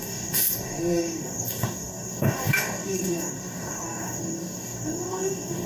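Crickets trilling steadily in the background, with a few sharp metallic clinks about half a second in and around two and a half seconds in as a small steel bowl is handled and set down on the table.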